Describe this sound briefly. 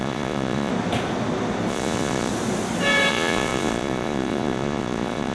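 Seoul Metro Line 2 subway train running.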